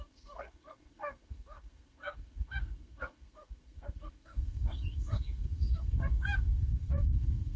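A flock of geese honking on the water: short, rising-and-falling calls repeated about two or three times a second. A low, rough noise comes in about halfway and stays under the calls.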